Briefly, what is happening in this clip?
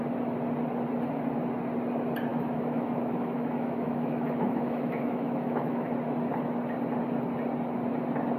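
Steady machine hum.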